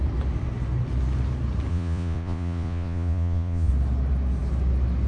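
Steady low outdoor rumble, with a few faint clicks and rustles as tent pole tips are fitted into the tent's hooks.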